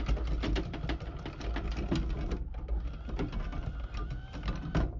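Anchor windlass hauling in the anchor chain: a steady low hum with rapid clicking of the chain links, while the anchor comes up onto the bow roller. The sound cuts off near the end.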